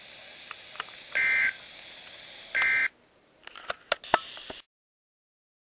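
Two short data-burst beeps, about a second and a half apart, from a NOAA weather radio over a low hiss: the Emergency Alert System end-of-message code sent after the flash flood warning. A few sharp clicks follow, then the sound cuts off.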